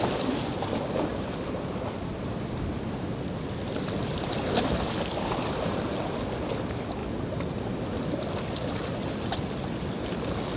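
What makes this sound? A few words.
sea waves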